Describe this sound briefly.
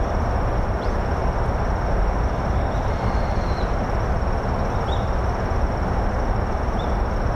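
Outdoor ambience: a steady low rumble with a continuous high insect trill over it, and scattered short bird chirps.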